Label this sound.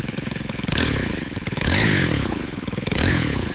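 pole saw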